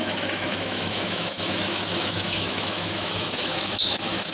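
Battered cauliflower florets deep-frying in hot oil: a steady sizzle with scattered crackles, louder and busier near the end.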